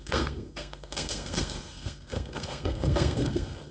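A diamond-painting canvas being unrolled and smoothed out by hand: irregular rustling and crinkling of its plastic cover film and backing paper, with a sharp tap about a third of a second in.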